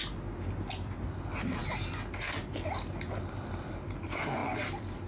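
Sucking and slurping meat out of a sea snail's shell, with soft chewing and a few light clicks; the longest slurp comes about four seconds in.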